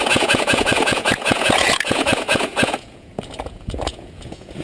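Airsoft electric gun (AEG) firing a rapid, even string of shots, about seven a second, that stops abruptly about three seconds in, leaving only a few faint clicks.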